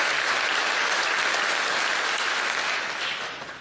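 Audience applauding, a dense clapping that dies away over the last second.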